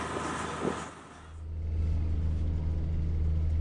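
Engines of a large river passenger ship under way: a steady mechanical drone. About a second in, it drops briefly and changes to a deeper, louder steady hum.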